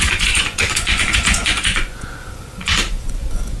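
Typing on a computer keyboard: a quick run of keystrokes for about two seconds, then a pause and a single keystroke a second later.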